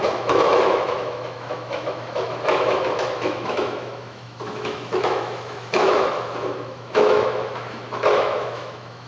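Chimpanzee making noise with a red plastic box held to its mouth: a run of sharp, resonant sounds about once a second, each fading before the next.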